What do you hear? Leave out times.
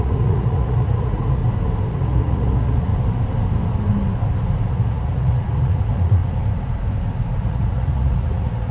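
JR Hokkaido 733-series electric train heard from inside its motor car, MoHa 733-1002, running with a steady rumble of wheels on rail and the whine of its traction motors. The whine slowly falls in pitch as the train slows.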